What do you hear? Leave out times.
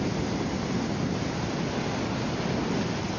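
Sea surf breaking and washing onto a rocky shore: a steady rushing noise that swells a little and eases off again.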